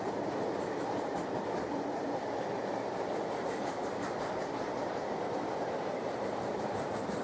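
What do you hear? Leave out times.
Freight train of covered car-carrier wagons rolling past, a steady loud rumble of steel wheels on the rails with faint regular wheel clicks.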